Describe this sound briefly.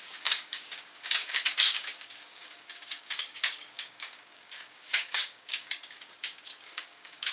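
Shock-corded aluminium frame poles of a Trekology YIZI GO Plus folding hiking chair being pulled apart and bundled together, the tube sections clicking and clattering against each other in irregular bursts.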